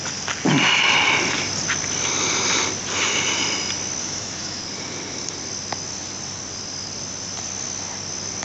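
Insects chirring steadily in the surrounding woods. A brief louder noise about half a second in, and a few faint clicks.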